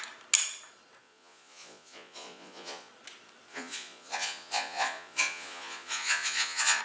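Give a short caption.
Small steel parts of a Shimano coaster-brake rear hub clinking against each other and the axle as they are unscrewed and handled during disassembly: irregular clusters of short metallic clinks.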